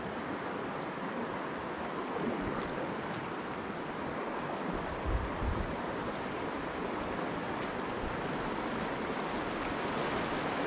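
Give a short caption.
Shallow river rapids rushing steadily around a kayak.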